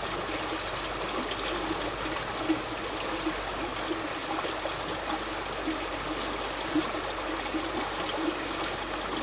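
Shallow, rocky river running fast over stones in a riffle: a steady, even rush of water.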